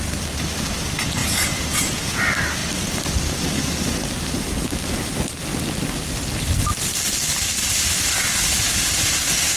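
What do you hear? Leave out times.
Fish fillets frying in oil on a flat iron griddle over a wood fire.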